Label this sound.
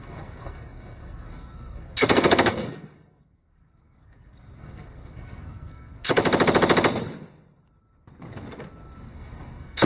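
machine gun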